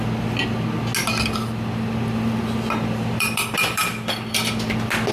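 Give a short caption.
Metal spoon clinking and scraping against a stainless saucepan and a small ceramic bowl as glazed carrots are spooned out.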